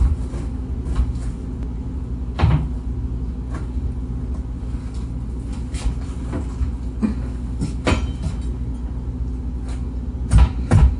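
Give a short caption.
Kitchen knife cutting into a whole jackfruit on a chopping board: scattered knocks and taps of the blade and the heavy fruit against the board.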